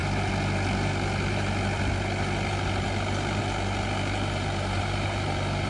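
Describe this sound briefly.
Mahindra 575 DI tractor's four-cylinder diesel engine running steadily as it drives its cage wheels through a flooded paddy field.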